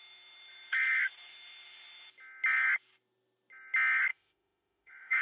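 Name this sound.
EAS tones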